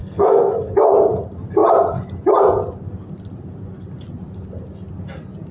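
A dog barking four times in quick succession, the barks evenly spaced and all finished within about three seconds.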